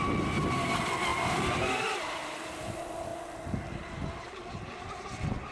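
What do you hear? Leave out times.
Twin brushless electric motors of a large radio-controlled racing boat whining at speed, over the rush of water and spray.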